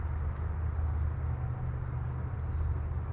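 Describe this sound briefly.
Steady low rumble with a fainter hiss above it, even throughout with no distinct events.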